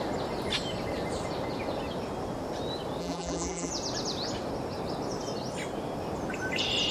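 Songbirds chirping over a steady low rushing background of outdoor ambience. There is a quick run of descending whistled notes about three to four seconds in and a buzzy trill near the end.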